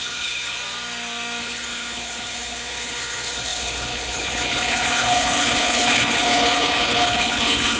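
Two-stroke O.S. 105 HZ-R glow engine with tuned pipe in a Thunder Tiger Raptor G4 RC helicopter, running at a steady governed 1930 rpm headspeed on a slightly rich setting, with the rotor and engine whine getting louder as it comes close. Near the end the pitch falls as the engine winds down.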